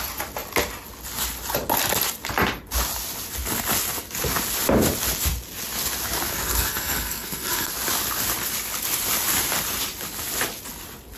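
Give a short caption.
Plastic packaging and bubble wrap crinkling and rustling as a small parcel is unwrapped by hand.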